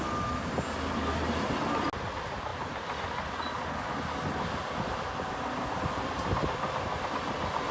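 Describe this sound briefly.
Heavy diesel earthmoving machinery running steadily under work.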